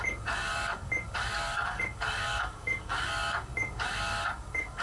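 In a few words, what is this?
resistance motor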